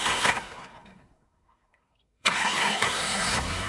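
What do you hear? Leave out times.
A series of separate engine start-ups, six in all, each beginning abruptly and dying away, with short silences between them.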